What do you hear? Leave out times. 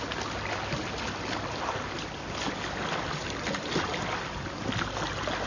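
Sea water splashing and lapping around a swimmer doing front crawl, a steady wash of water noise with a low steady hum underneath.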